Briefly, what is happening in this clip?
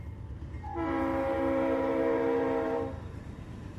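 Norfolk Southern high-hood GP diesel locomotive blowing its multi-note horn in the grade-crossing pattern.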